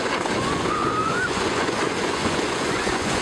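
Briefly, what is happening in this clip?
Steady, loud scraping rush of a sled sliding fast down rutted, packed snow, with wind buffeting the microphone.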